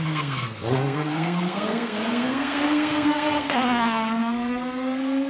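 Suzuki Swift rally car's engine pulling hard on a tarmac stage: its note drops sharply to a low about half a second in, then climbs again and holds high and steady.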